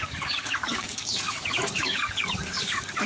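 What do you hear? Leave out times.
A flock of chickens clucking and calling nonstop as they feed, a dense chatter of many short calls that slide downward in pitch, with a few sharper knocks among them.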